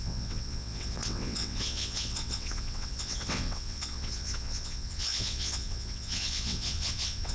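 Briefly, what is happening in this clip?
A wooden cattle bell (mõ) hung on a water buffalo's neck clacking in irregular clusters as the herd moves, over a steady high chirring of crickets.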